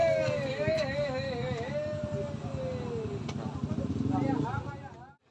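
A man's long drawn-out shout that wavers and falls in pitch, over a motorcycle engine running close by. Brief voices follow, then everything cuts off suddenly about five seconds in.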